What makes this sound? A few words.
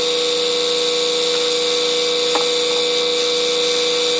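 airbrush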